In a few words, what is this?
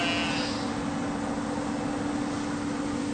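animal call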